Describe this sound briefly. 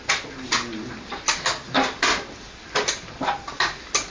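Irregular sharp clacks of wooden chess pieces being set down on the boards and chess clocks being hit in rapid chess play, sometimes two or three in quick succession.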